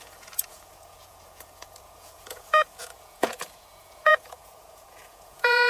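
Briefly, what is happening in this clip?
Metal detector sounding a target.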